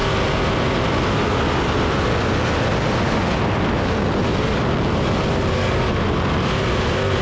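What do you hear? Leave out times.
A 305 winged sprint car's V8 engine at racing speed on a dirt oval, heard from the cockpit. The engine note is loud and unbroken, and its pitch swells and dips a few times as the car goes through the turns and back onto the straights.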